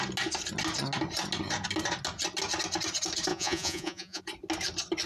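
Metal spoon scraping and tapping ground freeze-dried strawberry powder out of a coffee grinder's metal bowl, in quick, irregular strokes.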